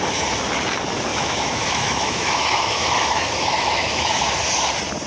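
LNER express passenger train passing close by at speed: a loud, steady rush of wheels on rail and air, which eases off in the last second as the tail of the train goes by.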